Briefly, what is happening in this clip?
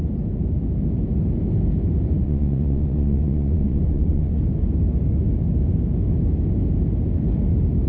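Airbus A320 cabin noise.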